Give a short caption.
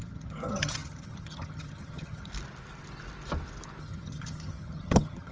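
Steady low hum of a boat's motor running, with a few knocks and clunks of gear being handled in the boat.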